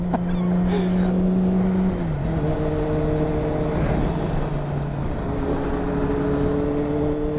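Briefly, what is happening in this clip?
Motorcycle engine running at a steady road speed, with wind rushing over the microphone.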